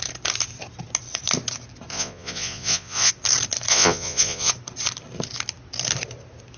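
Scissors snipping across the crimped top of a Pokémon trading card booster pack, an irregular run of short sharp snips with the foil wrapper crinkling.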